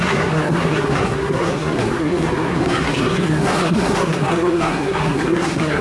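Bullmastiff puppy playing, with scattered knocks and scuffles over a steady background hum.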